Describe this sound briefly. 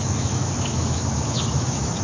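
Outdoor ambience: a steady high-pitched hiss over a low rumble, with many short, faint chirps scattered throughout.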